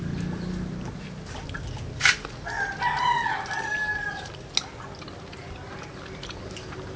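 A rooster crows once, a drawn-out call of about two seconds near the middle. Two sharp clicks come just before and just after it.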